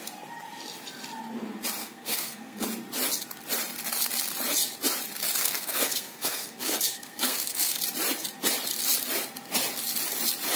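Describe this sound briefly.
Dry uncooked basmati rice grains rustling and pattering as a hand sweeps and pushes them across a tray while picking them over for stones.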